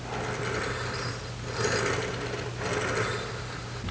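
3D printed recirculating-ball carriage sliding back and forth along an aluminium OpenBeam extrusion, its 3/16-inch Delrin balls rolling in their track with a soft rattle. The rattle swells and fades about three times, once with each stroke.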